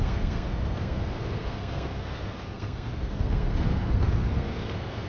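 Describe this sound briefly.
Wind buffeting the camera microphone outdoors: an uneven low rumble that swells and eases, with a steady hiss over it.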